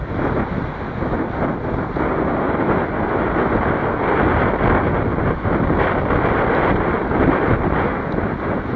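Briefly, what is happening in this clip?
Wind rushing over the microphone of a camera on a moving bicycle, mixed with road and traffic noise.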